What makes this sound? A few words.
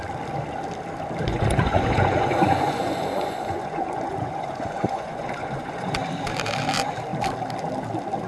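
scuba bubbles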